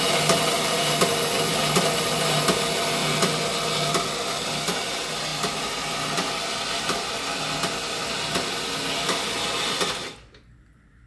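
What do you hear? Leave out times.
The small battery-powered electric motor and tin gear and belt mechanism of a 1957 Stuctoy Explorer and Vanguard tracking station toy running with a steady whir and a regular click.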